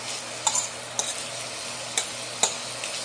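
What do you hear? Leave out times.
Chicken pieces sizzling steadily as they fry in a stainless steel pan, with a few sharp clicks and scrapes scattered through as the pieces are turned.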